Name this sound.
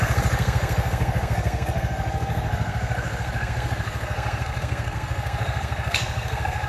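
vehicle engine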